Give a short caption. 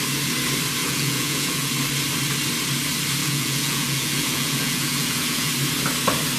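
A steady hiss with a low hum beneath it: a pot of water heating on the stove.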